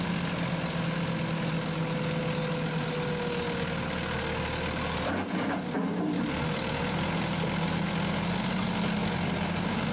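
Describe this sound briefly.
Mecalac 12MSX wheeled excavator's diesel engine running steadily while its hydraulics swing the boom and clamshell bucket.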